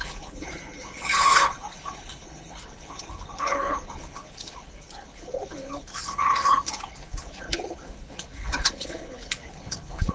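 A chicken calling in short clucking calls, four of them a couple of seconds apart, with a few faint clicks in between.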